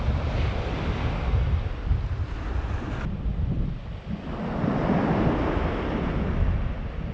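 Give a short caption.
Ocean surf washing onto a beach in repeated swells, with strong wind buffeting the microphone.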